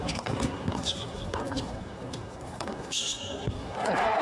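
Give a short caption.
A tennis ball bounced several times on a hard court before a serve, with a few sharp knocks.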